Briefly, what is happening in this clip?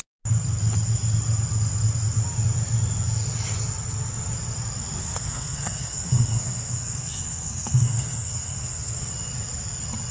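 Insects trilling steadily at a high pitch.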